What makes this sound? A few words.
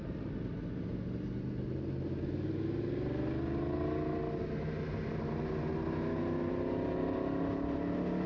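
motorcycle engine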